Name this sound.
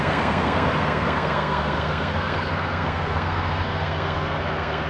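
jet engine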